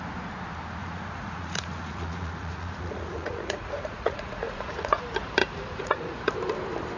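Can opener of a British Army clasp knife punching and levering round the lid of a tin can: a run of sharp, irregular metallic clicks and scrapes starting about two and a half seconds in, over a steady background hiss.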